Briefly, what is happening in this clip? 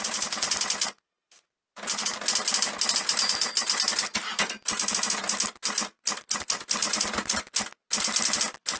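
Olympia SG1 manual office typewriter being typed on: quick runs of type bars striking the platen, broken by short pauses.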